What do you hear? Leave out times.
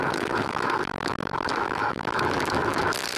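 Road traffic passing in the adjacent lanes, heard from a moving bicycle, with many small clicks and rattles from the bike over the path surface. A few louder rushes of noise come and go.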